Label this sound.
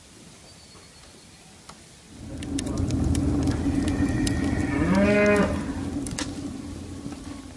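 cow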